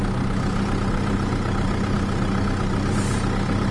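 Vehicle engine idling steadily, a constant hum with a thin higher tone riding over it.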